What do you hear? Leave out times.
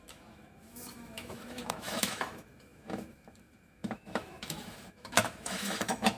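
Handling noise on a worktable: irregular clicks, taps and clattering of small hard objects as a circuit board and multimeter test leads are moved about.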